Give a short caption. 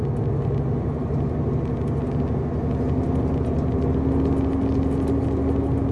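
A loaded truck's engine running and road noise heard from inside the cab while driving.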